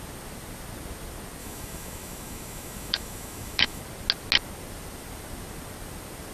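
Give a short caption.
Computer mouse button clicks.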